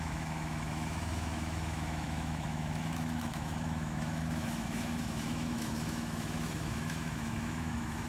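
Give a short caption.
Steady low mechanical hum with several pitched tones, like a motor running.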